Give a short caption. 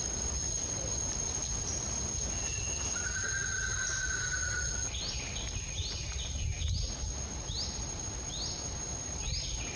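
Insects droning in a steady high tone.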